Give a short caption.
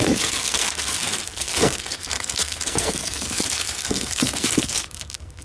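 Unboxing noises.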